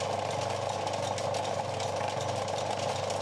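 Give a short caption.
Film projector running.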